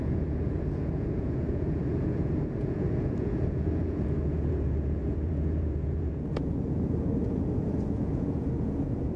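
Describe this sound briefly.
Cabin noise of an Airbus A340-500 on the ground: its Rolls-Royce Trent 500 engines running at idle, heard inside the cabin as a steady low hum and rumble.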